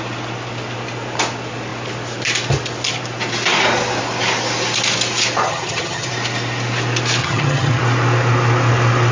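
Wall oven door opened and a metal baking sheet slid onto the oven rack: scattered clicks and metallic clatters, the loudest about three and a half seconds in. Under them runs a steady low hum that grows louder toward the end.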